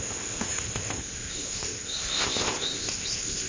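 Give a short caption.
Cicadas singing: a faint, steady high drone throughout.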